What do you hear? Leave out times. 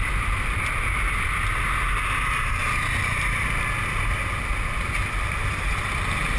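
Steady wind rush and road rumble picked up by a camera on a moving bicycle.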